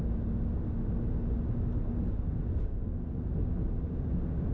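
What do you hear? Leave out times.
Mercedes-Benz S65 AMG with its V12 biturbo running at sustained high speed.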